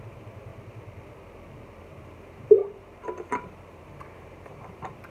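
Handling noise as a water bottle propping up a phone is taken away to drink from: one sharp knock with a brief squeak about two and a half seconds in, then a few small clicks and taps over a faint background hiss.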